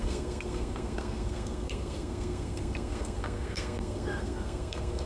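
Scattered light clicks and taps of a utensil against a casserole dish and bowl as a creamy soup-and-milk sauce is spread over chicken, over a faint steady hum.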